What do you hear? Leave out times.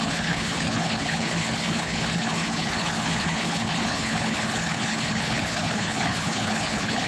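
New Holland 8080 combine harvester's diesel engine and threshing machinery running steadily while cutting a standing cereal crop: a constant low engine hum over a wide, even rushing hiss.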